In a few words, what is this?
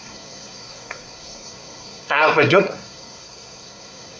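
speech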